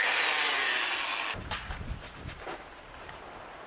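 Corded electric drill spinning a wire cup brush in the air, a steady whir that eases a little and then cuts out about one and a half seconds in, leaving faint handling knocks.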